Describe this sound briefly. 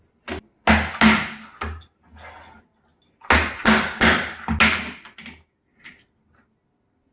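Ice cubes tipped from a plastic ice tray into a plastic tub of water, landing with several splashy bursts of clattering and splashing.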